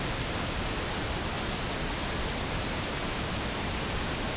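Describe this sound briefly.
Pink noise.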